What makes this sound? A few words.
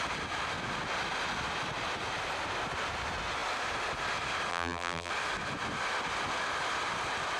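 freight train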